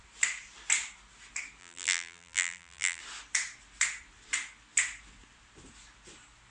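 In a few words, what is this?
finger snapping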